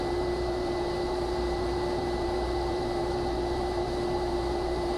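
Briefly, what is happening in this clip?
Table saw and dust collector running together: a steady, even machine drone with a constant held tone, no change in speed.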